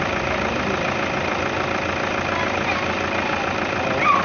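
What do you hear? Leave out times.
Toyota Fortuner turbo-diesel engine idling steadily while injector-cleaning fluid is dripped into its intake, treatment for heavy black smoke.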